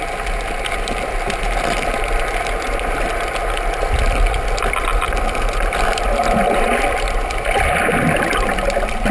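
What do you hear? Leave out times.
Muffled water sloshing and gurgling around a GoPro camera held underwater while snorkeling, coming in irregular surges.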